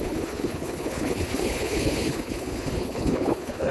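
Wind buffeting the microphone in uneven gusts, with waves washing against the rocks of a stone breakwater.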